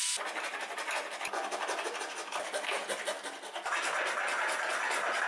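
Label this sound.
drill and file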